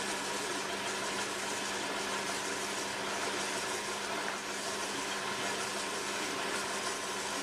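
Potter's wheel motor running at a steady speed, a constant hum.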